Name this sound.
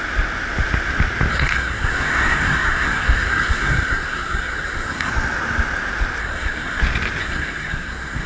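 street traffic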